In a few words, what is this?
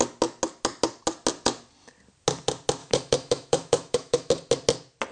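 spoon tapping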